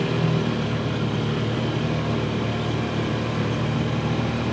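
Engine of an open, roll-caged off-road vehicle running steadily while driving on a dirt track, with road and wind noise of the open cab.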